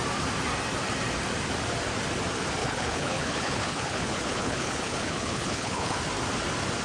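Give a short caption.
Steady rush of spraying and splashing water from an indoor water park's fountains and play structure.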